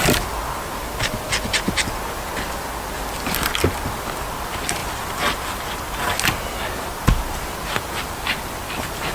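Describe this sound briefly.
Wooden poles knocking and scraping as they are handled and set down.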